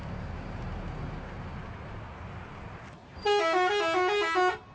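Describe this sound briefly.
Steady low engine and road rumble heard from inside a truck cab moving in traffic.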